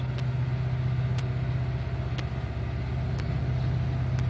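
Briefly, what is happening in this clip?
Norfolk Southern diesel freight locomotive approaching, its low engine rumble growing steadily louder.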